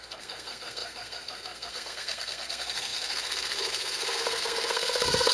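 Small 12-volt piston air compressor pump, taken from a Bon-Aire emergency compressor, running with a fast rhythmic chatter and growing steadily louder as the voltage of its bench power supply is turned up, loudest and steadiest near the end.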